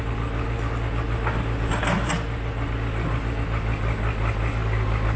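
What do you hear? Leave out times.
Case 580C backhoe's engine running steadily as the backhoe digs.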